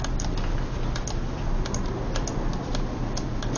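Typing on a computer keyboard: irregular key clicks, about three a second, as text is entered.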